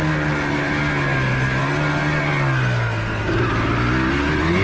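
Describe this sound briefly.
Single-cylinder two-stroke engine of a 1994 Yamaha Blaster 200 quad being ridden.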